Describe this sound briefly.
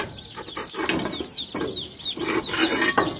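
Chickens cheeping high and fast, a rapid run of short repeated calls.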